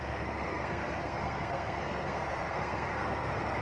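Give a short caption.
Steady, distant rumble of an approaching train, slowly growing louder.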